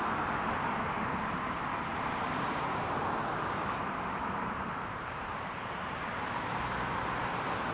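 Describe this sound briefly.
Boeing 737 MAX 8's CFM LEAP-1B turbofan engines at takeoff thrust, heard from a distance as a rushing jet roar.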